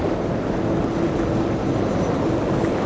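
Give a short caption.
Rough surf at an ocean inlet.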